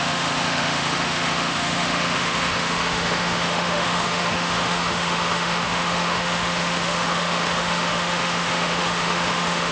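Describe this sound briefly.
Two-stage snowblower engine running steadily under load as the machine is pushed along, with the whir of its auger and impeller.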